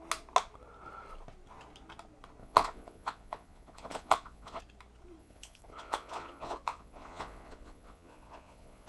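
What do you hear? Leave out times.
A Hot Wheels blister pack being opened by hand: irregular sharp clicks and crackles of the plastic blister and cardboard card being pried apart, with a few louder snaps.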